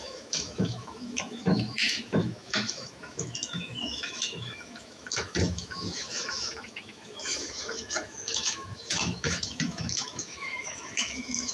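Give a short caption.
Close-up eating sounds of two people eating rice and fish curry with their hands: irregular small clicks and smacks of chewing and lips, with fingers mixing rice against ceramic plates.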